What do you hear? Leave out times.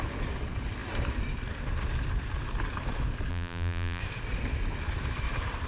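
Wind buffeting the camera microphone with the rolling rumble and rattle of a mountain bike descending a loose dirt trail at speed.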